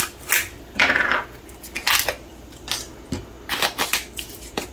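A seasoning shaker being opened: a series of sharp plastic clicks and crackles as the cap is worked, with a short tearing rustle about a second in as the inner seal is peeled off.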